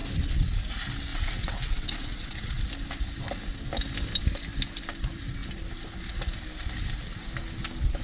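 Dried fish sizzling in hot oil in a steel wok, with a metal spoon scraping and clicking against the pan as the fish is stirred and turned. The sizzle grows louder near the end.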